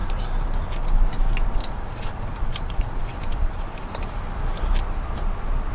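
Scattered small clicks and ticks of hands working at a brake caliper bracket, pulling the caliper slide pins partway out of their rubber boots.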